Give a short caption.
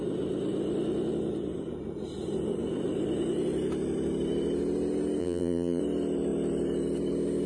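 Radio-controlled hydraulic wheel loader working.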